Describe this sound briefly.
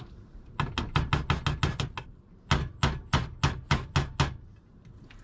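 Potato masher pounding bananas in a bowl.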